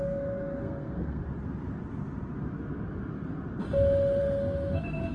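Osaka Metro 30000 series train sounding its electric horn: two steady single-pitch blasts, the first about a second and a half long at the start, the second about a second long near the end, over the rumble of the train running through the tunnel.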